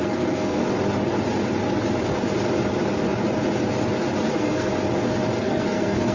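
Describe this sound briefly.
Metal spatulas scraping and spreading ice cream mixture across a frozen rolled-ice-cream plate, over a steady machine hum with a constant tone.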